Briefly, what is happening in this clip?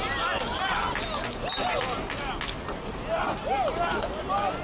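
Scattered shouting voices of players and people on the sideline at a football game.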